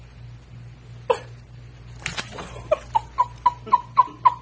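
Screech owl calling: one sharp note just over a second in, then a run of short, even toots at a single pitch, about four a second.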